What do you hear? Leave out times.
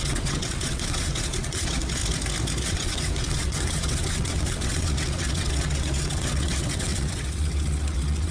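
Two North American T-6 Texan trainers' Pratt & Whitney R-1340 nine-cylinder radial engines idling with a fast pulsing beat.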